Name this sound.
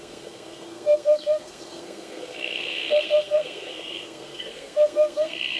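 hoopoe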